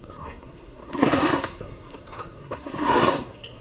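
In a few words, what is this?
noodle slurping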